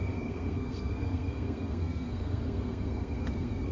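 Steady cockpit noise of a Fokker 100 in flight on approach: a dense low rumble of airflow and engines with a thin, steady high-pitched whine over it. A faint click about three and a half seconds in.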